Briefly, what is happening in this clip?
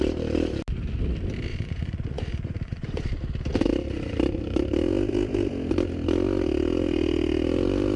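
Dirt bike engine running while riding, its pitch rising and falling as the throttle is opened and closed.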